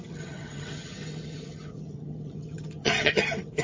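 A man coughing several times in quick succession about three seconds in, over a steady low hum inside the car.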